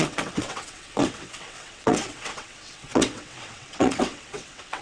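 A series of sharp knocks and clunks in a small room, roughly one a second, some coming in quick pairs.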